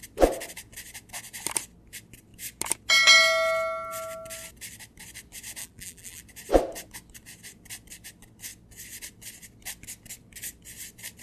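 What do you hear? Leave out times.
Pen and marker scratching on paper in rapid short strokes.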